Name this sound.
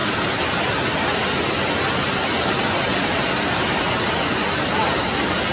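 rain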